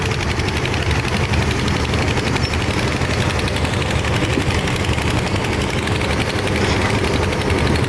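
Kobelco SK210 hydraulic excavator's diesel engine running under working load with a steady, fast pulsing beat as the machine digs wet sand.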